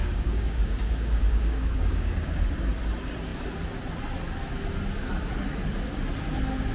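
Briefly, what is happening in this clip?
Outdoor street ambience.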